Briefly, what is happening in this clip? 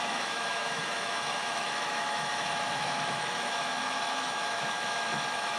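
Colchester Bantam metal lathe running under power feed while screw cutting, its gear train whining steadily.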